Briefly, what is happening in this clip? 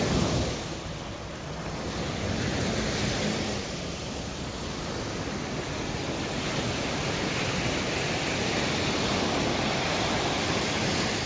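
Sea surf breaking and washing ashore, with wind rumbling on the microphone.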